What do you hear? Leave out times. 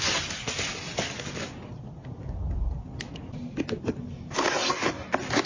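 Crinkling and rustling of packaging being handled, such as sheet-mask pouches, a cardboard box and a paper tube, with many sharp clicks and taps.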